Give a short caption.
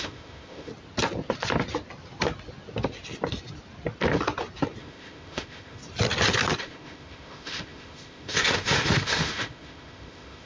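An envelope being opened and handled by hand: irregular bursts of rustling and crinkling.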